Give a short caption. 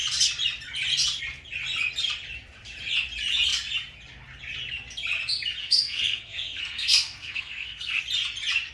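A flock of budgerigars chattering and warbling without pause, a dense run of many short, rapid chirps.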